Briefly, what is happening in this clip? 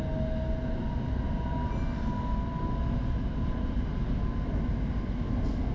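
SRT Red Line electric commuter train running, heard from inside the carriage.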